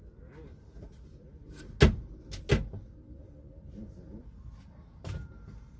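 Gear being loaded into a van: two loud knocks about two-thirds of a second apart, then a lighter knock near the end, over faint handling noise.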